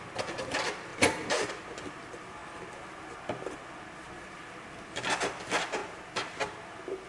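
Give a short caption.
Front cover of a Wanhao Duplicator 7 Plus resin printer being fitted back onto the case by hand.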